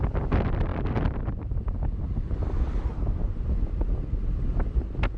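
Wind buffeting the microphone of a camera on a moving bicycle, a loud, steady low rumble. Short clicks and knocks are scattered through it.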